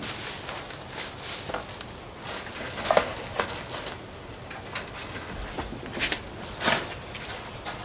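Handfuls of fresh grass and clover rustling as they are pulled from a plastic crate and pushed into wire rabbit cages, with scattered light clicks and rattles. The sharpest come about two and a half seconds in and again around six and a half seconds in.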